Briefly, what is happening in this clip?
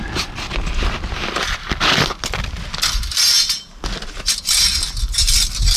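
Thin metal parts of a small folding wood-burning camp stove clinking and clattering as they are handled and fitted together.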